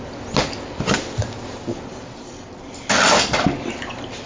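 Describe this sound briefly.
A child eating cut mango with a metal fork from a plastic bowl: scattered sharp clicks of the fork against the bowl, and a few short louder noises as a piece goes to the mouth.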